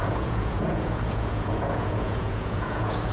Roncegno TN, Italia - Trasporto tronchi
Zona di stoccaggio tronchi d'albero, carico/scarico e passaggio camion